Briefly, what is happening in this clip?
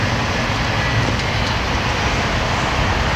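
City street traffic.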